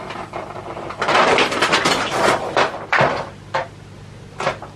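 Handling of a wall-hung glass bottle clock: scraping and rustling for a couple of seconds with a few sharp knocks, then two single clicks.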